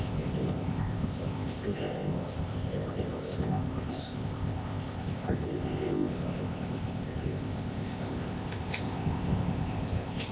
Fordoner Straße, Berlin, Deutschland - Fordoner Straße, Berlin - small square, passers-by, airplanes
Fordoner Straße, Berlin - small square, passers-by, airplanes. Residing next to an allotment site and next to the green belt which girds the small stream Panke, this place lies in a forgotten corner of Soldiner Kiez. If there weren't airplanes overflying every three minutes and if it were not so strewn with litter, it could even be called peaceful.
[I used the Hi-MD-recorder Sony MZ-NH900 with external microphone Beyerdynamic MCE 82]
Fordoner Straße, Berlin - kleiner Platz, Passanten, Flugzeuge. Zwischen einer Kleingartenanlage und dem Grüngürtel entlang der Panke gelegen bildet dieser Platz einen vergessenen Winkel im Soldiner Kiez. Wären da nicht die Flugzeuge, die alle drei Minuten darüber hinwegziehen, und wäre der Platz nicht ganz so vermüllt, könnte man die Atmosphäre fast als friedlich beschreiben.
[Aufgenommen mit Hi-MD-recorder Sony MZ-NH900 und externem Mikrophon Beyerdynamic MCE 82]
Berlin, Germany, 12 October 2012